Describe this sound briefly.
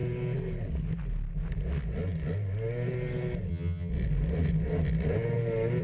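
Racing jet ski engine running hard at high revs, its pitch falling and rising again repeatedly as the throttle is eased and opened, over a constant rush of wind and water.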